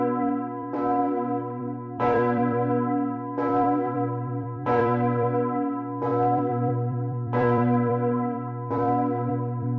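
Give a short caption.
A 2.3-ton cast-steel Bochumer Verein bourdon bell swinging full circle under hand ringing.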